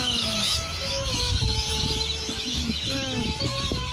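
A large flock of birds calling overhead: many overlapping squealing calls that glide in pitch, over a low rumble.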